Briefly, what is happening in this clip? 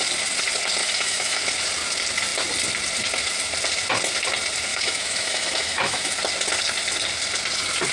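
Mushrooms and asparagus frying in a pot on a gas stove: a steady sizzle with scattered crackles and pops.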